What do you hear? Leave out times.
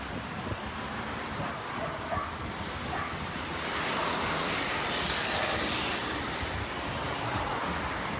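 Street traffic noise: a car engine running close by, its pitch shifting now and then, over the steady hum of road traffic.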